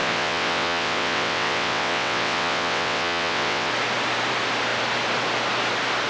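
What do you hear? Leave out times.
Steady static hiss from an RCI-2995DX ten-meter radio's speaker, with a faint low hum under it. It is open-channel band noise with no station transmitting.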